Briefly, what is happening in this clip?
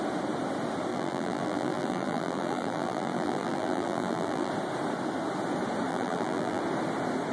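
Ocean surf breaking on a sandy beach, a steady rush of waves without pauses.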